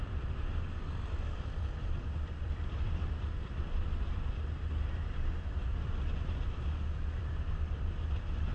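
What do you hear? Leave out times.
Wind rushing over a helmet-mounted microphone on a moving Suzuki GZ150 motorcycle, a steady deep rumble.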